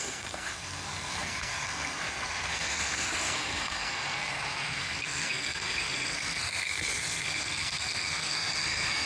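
Hornby OO-gauge model trains running on the layout track, an electric motor whirring with wheels rattling over the rails. It grows louder as the Mallard locomotive and its coaches pass close by, then runs on steadily.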